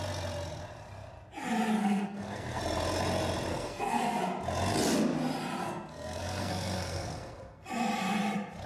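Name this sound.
tiger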